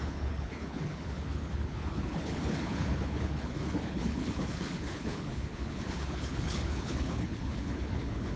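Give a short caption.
BNSF double-stack intermodal freight train rolling past close by: a steady low rumble of the well cars, with clicks from the wheels passing over the rail joints.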